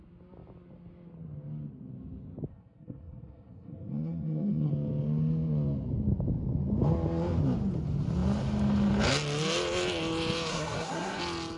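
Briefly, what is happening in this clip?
Off-road race vehicle's engine revving, its pitch rising and falling again and again.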